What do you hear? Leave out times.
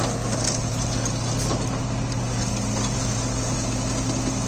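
Deutz-Fahr Agrolux 80 tractor's four-cylinder diesel running steadily under PTO load, driving a Maschio Terminator 180 shredder that chops crop stalks.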